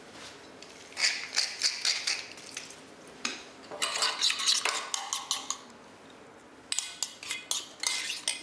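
Metal spoon clinking and scraping against a small stainless-steel saucepan as thick porridge is stirred, in three bursts of quick clinks.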